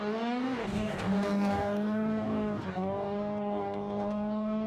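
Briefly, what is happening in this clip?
Rally cars driven flat out one after another, among them a Lancia Delta Integrale and a BMW E30, their engines revving hard and rising and dropping in pitch with gear changes and lifts, over the rush and spray of tyres sliding on loose gravel.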